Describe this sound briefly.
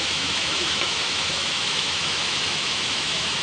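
Steady rush of a stream flowing over rocks.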